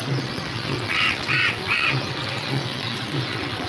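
A bird calling three times in quick succession, a little over a second in.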